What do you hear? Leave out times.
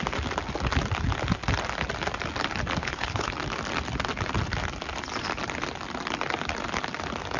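Steady rain falling, a dense patter of small drop impacts hitting the ground and nearby surfaces.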